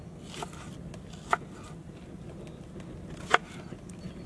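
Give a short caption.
Knife chopping a raw onion on a thick wooden cutting board.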